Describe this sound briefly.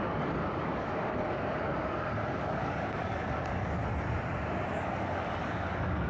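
Airliner flying over.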